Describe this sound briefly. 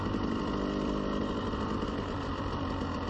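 Dirt bike engine running at steady part-throttle while riding a gravel trail at about 15 mph.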